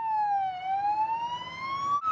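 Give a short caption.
New Zealand fire engine siren on a slow wail.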